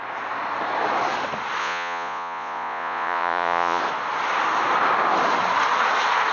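Road traffic passing close by: a steady rush of tyre and engine noise that swells about half a second in and again in the second half.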